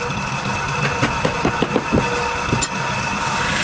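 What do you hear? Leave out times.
Wood lathe running with a steady motor hum while a hand-held turning chisel cuts into the spinning wooden baluster in irregular bursts of scraping.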